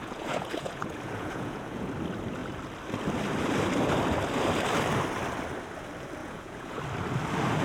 St.Peter's Pool, Delimara, Marsaxlokk, Malta - waves
light waves at St.Peter's Pool, Delimara, Malta
(SD702, AT BP4025)
5 April